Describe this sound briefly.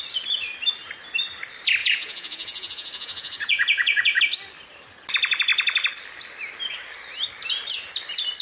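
Sikatan londo, a flycatcher, singing loud, fast trilled phrases mixed with sharp high chirps.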